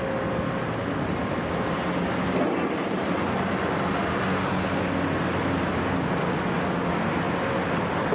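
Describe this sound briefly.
Diesel engines of a Caterpillar 329E and a Hitachi Zaxis 250LCN crawler excavator running steadily under load, with gravel being scooped and poured from their buckets.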